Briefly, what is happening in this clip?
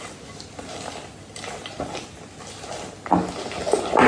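Spoon stirring thick brownie batter in a glass mixing bowl, with irregular scrapes and clinks of the spoon against the glass.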